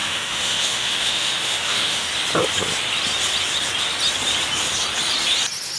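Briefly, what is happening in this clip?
Many small finches chirping and twittering in an aviary of wire cages.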